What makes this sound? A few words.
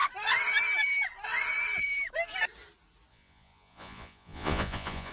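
voice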